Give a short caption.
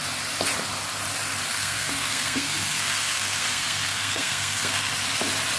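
Stir-fried long beans and tempeh sizzling steadily in a metal wok as a wooden spatula stirs them, knocking and scraping against the pan.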